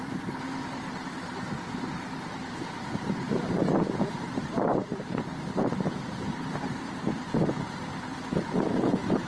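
Excavator diesel engine running steadily, joined from about three seconds in by a run of irregular loud knocks.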